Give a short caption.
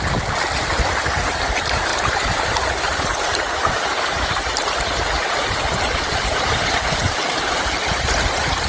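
Meltwater running steadily over glacier ice and gravel, with gusty wind buffeting the microphone.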